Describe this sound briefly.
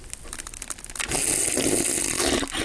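Close-miked sipping and gulping of fizzy Diet Dr Pepper from a cup.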